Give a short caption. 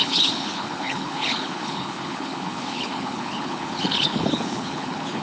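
A flock of mynas calling.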